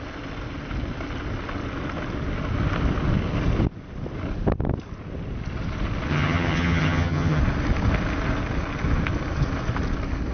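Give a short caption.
Mountain bike riding fast down a dirt trail: tyres rolling over the dirt and the bike rattling, with wind buffeting the microphone, getting louder as speed builds.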